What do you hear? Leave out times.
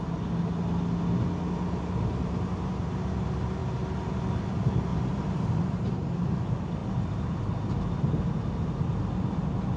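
Semi truck's diesel engine and tyres making a steady drone, heard from inside the cab while cruising on the highway, with a few light knocks along the way.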